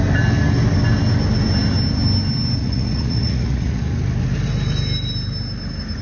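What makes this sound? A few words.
freight train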